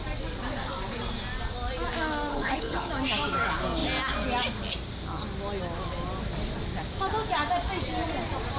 Walking in the traditional market, Market selling sound
Miaoli City, Miaoli County, Taiwan, 16 February 2017